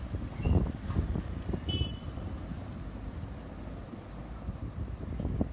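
Traffic on a flooded street: a loaded truck and motorbikes driving through shallow water, with wind rumbling on the microphone. A brief high chirp sounds about two seconds in.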